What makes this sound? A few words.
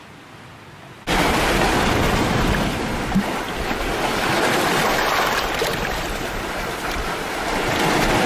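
surf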